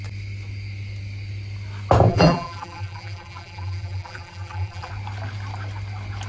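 Two sharp clinks in quick succession about two seconds in, kitchenware striking a steel saucepan, then faint stirring of the custard mixture with a silicone whisk, over a steady low hum.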